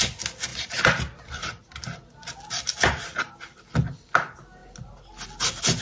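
Kitchen knife slicing an apple on a plastic cutting board: crisp cuts through the fruit and several sharp, irregularly spaced knocks as the blade meets the board.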